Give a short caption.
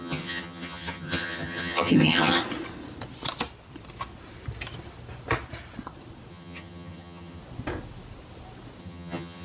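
A deck of oracle cards being shuffled by hand: scattered soft clicks and flicks of card edges.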